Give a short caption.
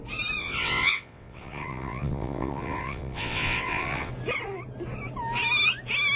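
A litter of puppies whining and yipping in short, high, wavering squeals, several overlapping at times, loudest in a few clusters.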